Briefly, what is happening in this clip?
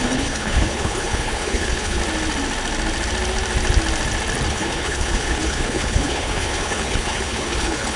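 Nolting Pro longarm quilting machine stitching continuous arcs under IntelliQuilter computer control.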